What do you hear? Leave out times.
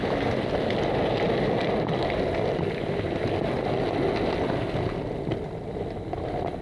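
Model railway locomotive running along the track with the camera riding on it: a steady rolling rumble of wheels and mechanism, peppered with small clicks from the rail joints.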